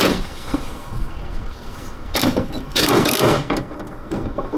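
DeWalt cordless drill with a socket extension running in short bursts as it drives the hood-hinge bolts tight. There is one short burst at the start, and the loudest stretch comes about halfway through.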